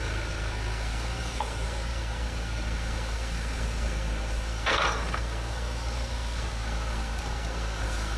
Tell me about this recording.
working excavator in the distance as cars pass by